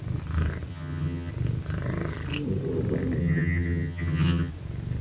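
Mother cat purring faintly in slow, even cycles with each breath as she licks her newborn kitten.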